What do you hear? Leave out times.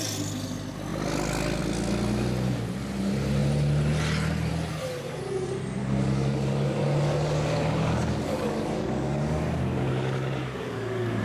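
Open-piped (straight-exhaust) DAF XF 105 trucks' diesel engines running, the engine note rising and falling as they drive off and approach.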